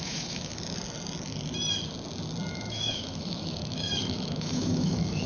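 Hot soldering iron sizzling on fluxed lead came of a stained-glass frame joint, in two short hissing spells: one at the start and one near the end. A small bird chirps three times in between.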